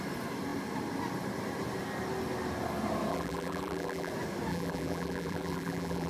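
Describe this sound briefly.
Honey bee swarm buzzing steadily close by, a dense drone of many overlapping wavering tones, as the shaken swarm walks into the hive box.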